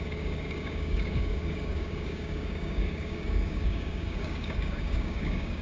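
Boat under way at sea: a steady low rumble with water washing past the hull and wind across the microphone.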